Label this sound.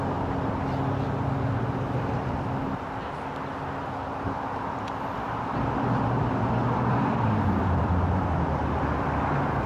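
truck engine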